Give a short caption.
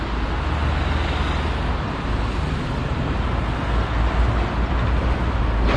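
Steady outdoor rumble of wind buffeting the microphone over traffic noise.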